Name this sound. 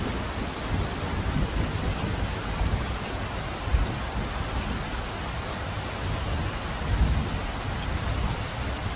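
rain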